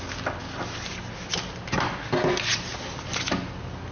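Paper sticker sheets being handled and shuffled, with several short swishes and rustles as the sheets slide against each other and are laid down on a tabletop.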